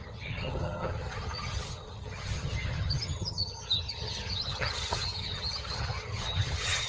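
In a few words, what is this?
barn ambience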